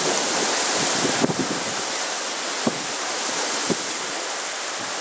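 Steady rush of wind on the microphone and water along the hulls of a sailing catamaran under way in a strong breeze, with three short knocks about one, two and a half and three and a half seconds in.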